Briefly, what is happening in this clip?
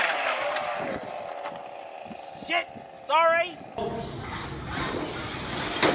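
RC car motors revving and whining past, their pitch rising and falling in several short bursts.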